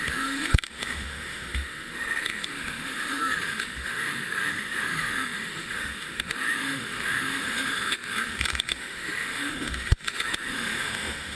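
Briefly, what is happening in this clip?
Racing snowmobile engine heard from on board, its pitch rising and falling again and again as the throttle is worked. Sharp knocks come through several times as the sled hits bumps.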